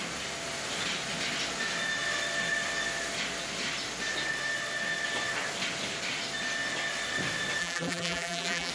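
Woodworking machinery in a particle-board panel shop running steadily: a loud constant hiss with a high whine that comes in for about a second and a half roughly every two and a half seconds, four times.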